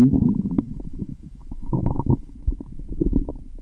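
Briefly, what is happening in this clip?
Stomach and intestines gurgling and rumbling, with an almost continuous low bubbling broken by louder surges.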